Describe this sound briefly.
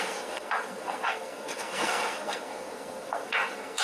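Scattered light metallic clicks and taps as a nail is worked against the sheet-metal base of an opened microwave oven.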